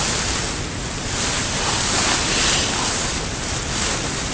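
Steady wind noise on the microphone: a low, fluctuating rumble under an even hiss.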